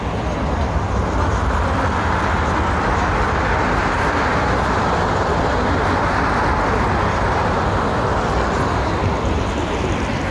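Outdoor traffic noise that swells toward the middle and eases off again, as of a vehicle going past.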